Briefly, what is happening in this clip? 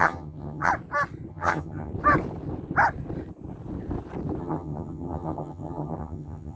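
A dog barking in rough play with another dog.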